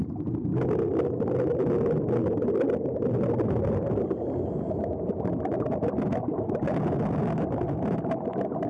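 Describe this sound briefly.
Continuous underwater gurgling and rushing of air bubbles streaming out of the open-bottomed air helmets of sea walkers, heard through an underwater camera, with a steady drone running underneath.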